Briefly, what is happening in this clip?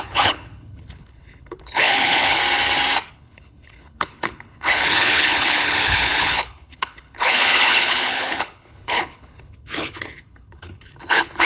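Cordless drill/driver driving screws into a wooden frame: the motor whirs in many short trigger bursts, its pitch rising as each burst spins up.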